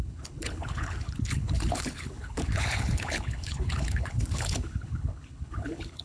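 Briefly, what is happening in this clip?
Sea water lapping and sloshing against the hull of a small outrigger boat on choppy water, over an uneven low rumble.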